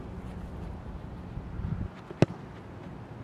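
A single sharp thud about two and a half seconds in: a boot striking an Australian rules football on a goal kick, over a steady low outdoor background.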